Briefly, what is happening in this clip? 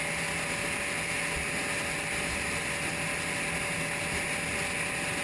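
A 100 hp outboard motor driving a rigid inflatable boat at speed: a steady engine note over the rush of the hull through the water.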